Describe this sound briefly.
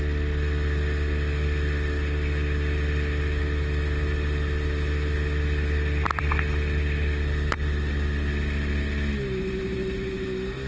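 Sea Ray Sea Rayder jet boat's two-stroke engine running steadily under way.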